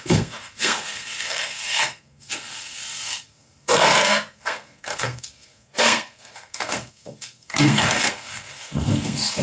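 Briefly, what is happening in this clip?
Trowel scraping through a 4-to-1 sand-and-cement mortar in a plastic tub and spreading it onto a brick wall as parging, in short irregular strokes with brief pauses.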